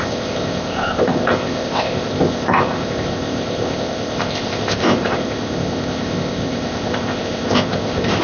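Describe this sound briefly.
A vehicle engine idling steadily, with a few short knocks and clatters of boards being handled at intervals.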